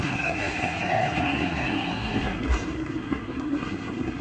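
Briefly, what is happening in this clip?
Hong Kong double-deck electric tram with an AC drive running along street track.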